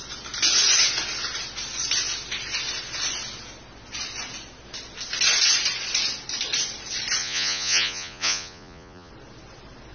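Short hissing, rustling noises from a vet handling supplies at a steel exam table. The loudest come about a second in and again about five and a half seconds in, with smaller ones following until about two seconds before the end.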